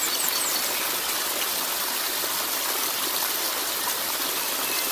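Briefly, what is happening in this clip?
Steady rush of a flowing stream.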